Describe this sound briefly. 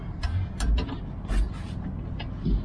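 Ratchet wrench clicking in short, irregular runs as a brake caliper bolt is turned loose with a socket.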